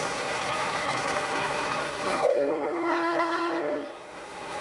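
A moving train runs with steady rumble and rail noise. About two and a half seconds in, the train's horn sounds once: a chord of several notes held for about a second and a half.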